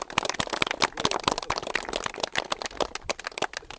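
People clapping: a dense, irregular run of hand claps.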